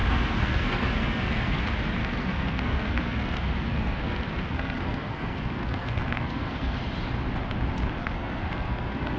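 Steady hiss of light rain on a wet city street, with a low, uneven rumble underneath and a few faint ticks of drips in the second half.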